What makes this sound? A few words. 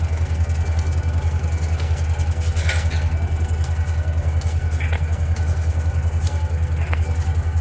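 diesel locomotive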